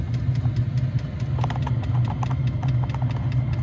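Maxpeedingrods Chinese diesel heater running in a minivan: a steady low hum with a quick, regular ticking, about four ticks a second, typical of the heater's fuel dosing pump.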